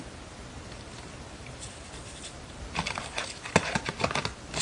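White paper card pack being handled on a wooden desk: light rustling and several sharp taps and paper scrapes starting about three seconds in, after a quiet start.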